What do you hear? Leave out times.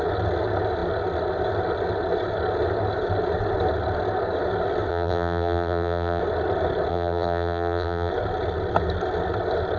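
Steady road noise from a bicycle in motion, picked up by a camera on its handlebars: tyre hum on asphalt and wind on the microphone, even throughout.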